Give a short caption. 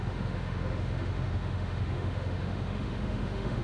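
Caterpillar hydraulic excavator's diesel engine running steadily, heard from inside the cab, as the boom and bucket dig.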